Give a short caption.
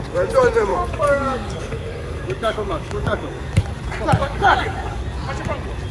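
Footballers shouting and calling to each other during play, with the occasional thud of the ball being kicked.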